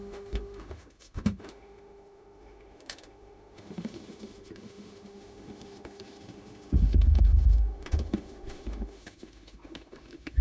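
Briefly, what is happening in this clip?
Hand-washing a large metal pot and a plastic bowl at a sink: scattered clinks, knocks and water sounds over a steady hum.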